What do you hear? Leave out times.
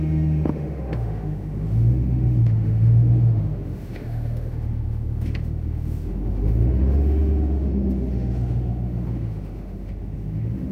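Pickup truck engine revving under load while pushing snow with a front-mounted plow, swelling in two surges with a short ease-off between them.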